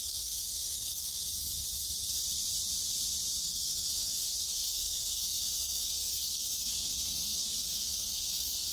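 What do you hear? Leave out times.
Chorus of cicadas in the trees, a dense high-pitched buzz.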